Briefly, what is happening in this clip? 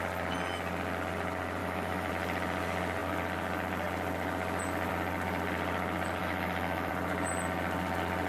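A fishing boat's engine running steadily, a constant low drone with no change in speed.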